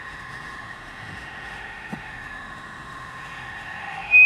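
A steady mechanical drone with several fixed high tones, then a sudden very loud, high-pitched shriek of about two-thirds of a second near the end.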